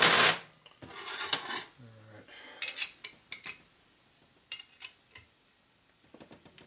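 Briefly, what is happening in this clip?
Metal hand tools and engine parts clattering and clinking against a steel workbench, in several separate bursts of rattling with small clicks and quiet stretches between.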